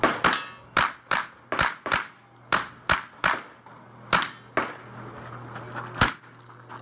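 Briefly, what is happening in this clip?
Pistol-caliber carbine firing dozens of rapid shots, mostly in quick pairs.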